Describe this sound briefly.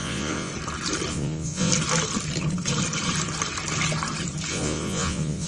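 Water poured in a steady stream into a stainless steel sink and down its drain.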